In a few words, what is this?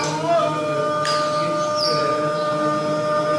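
chanting voice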